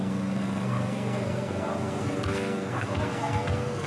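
HPI RC crawler truck's electric motor and gears whirring steadily as it drives, with a few light knocks in the second half. Voices can be heard behind it.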